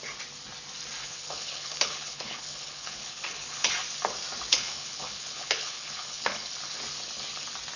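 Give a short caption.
Sliced mushrooms frying in hot oil with onion and garlic in a nonstick pan, sizzling while a wooden spatula stirs and scrapes, with scattered light taps.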